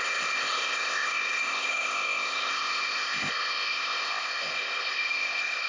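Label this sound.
leaf blower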